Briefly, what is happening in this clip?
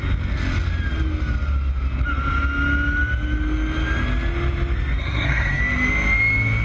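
Street stock race car engine heard from inside the cockpit at race pace.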